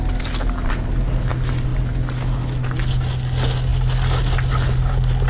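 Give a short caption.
Crinkling, rustling handling noise with scattered small clicks and knocks, over a steady low hum.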